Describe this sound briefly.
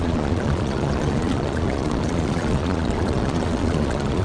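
Shallow creek water running steadily over stones and through a small gold-prospecting sluice box.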